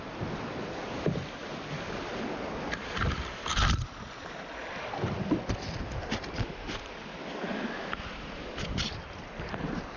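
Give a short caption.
Rushing whitewater of a brook's class II rapids flowing around an open canoe.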